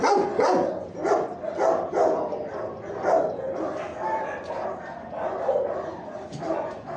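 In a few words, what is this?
dog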